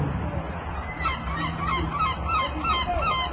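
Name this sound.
gull call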